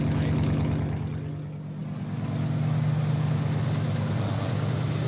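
The 1990 Ford F-150's fuel-injected 302 (5.0 L) V8 idling steadily, the sound dipping briefly about one and a half seconds in; the owner calls this motor really tired.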